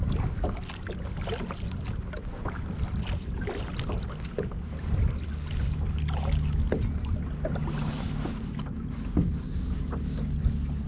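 Small splashes and lapping of water against a plastic kayak hull, with wind rumbling on the microphone. A sharper knock comes about nine seconds in.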